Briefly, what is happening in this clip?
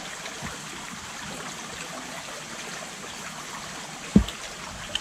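A shallow creek trickling steadily.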